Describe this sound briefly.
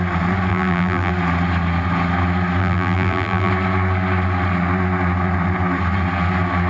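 Homemade quadcopter's four Turnigy 2217 1050kv brushless outrunner motors spinning 10x4.5 slow-fly propellers in flight, heard from the GoPro on board: a steady hum of several tones that shift a little in pitch as the motors change speed.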